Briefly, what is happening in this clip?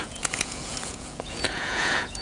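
A tangled gill net and fish being handled by hand: scattered small clicks and crackles.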